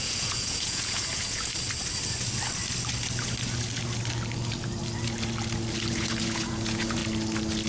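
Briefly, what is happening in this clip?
Shallow runoff water trickling along a street gutter, with small splashes as a toddler's sandaled feet step back and forth through the puddle.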